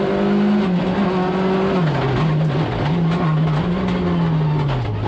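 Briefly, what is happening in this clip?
VW Polo GTI R5 rally car's turbocharged four-cylinder engine revving hard, climbing and dropping again and again as it shifts through the gears, heard from inside the cockpit.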